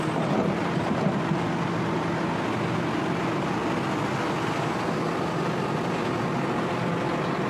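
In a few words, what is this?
excavator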